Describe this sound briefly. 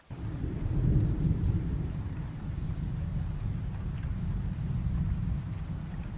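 Thunderstorm: steady rain with thunder.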